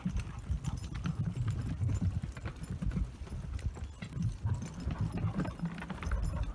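Footsteps of a person and dogs on the planks of a wooden footbridge: an uneven run of dull knocks on the boards.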